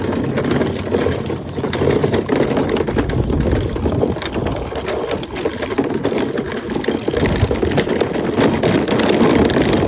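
Hard plastic wheels of a toddler's push car rolling over concrete and asphalt, a continuous dense rattle and rumble. The wheels are wrapped in duct tape, which makes them a little quieter and less hollow-sounding, but the loose axles keep the rattle loud.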